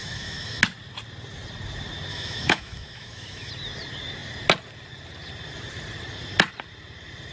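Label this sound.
bamboo pole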